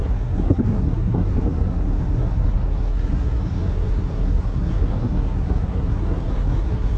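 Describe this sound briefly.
Steady rumble of a car driving at speed: wind buffeting the microphone over tyre and road noise, unchanging throughout.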